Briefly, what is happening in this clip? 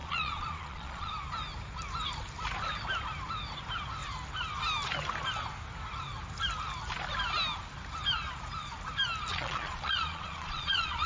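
A flock of birds calling: many short, honking calls overlapping continuously, over a steady low rumble.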